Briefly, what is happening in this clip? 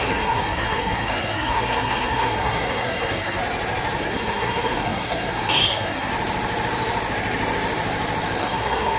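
Kawasaki Ninja 400's parallel-twin engine running as the bike rides along, a steady whine that rises and falls gently over road noise.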